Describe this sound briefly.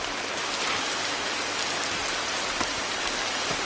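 Steady rain falling, with a few sharper knocks.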